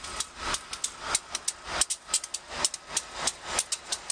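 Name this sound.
engine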